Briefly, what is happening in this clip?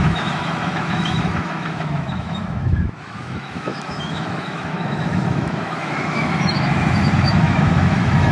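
Komatsu D65PX crawler bulldozer's diesel engine running under load as it pushes soil.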